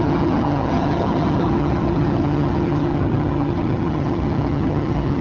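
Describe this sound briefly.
Town-square street ambience: steady traffic noise with a constant low hum.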